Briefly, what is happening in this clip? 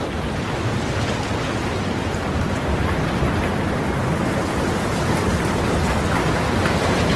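Steady rain falling: an even hiss with scattered drops ticking.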